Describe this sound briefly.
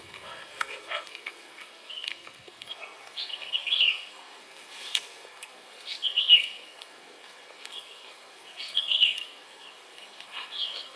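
A bird calling over and over.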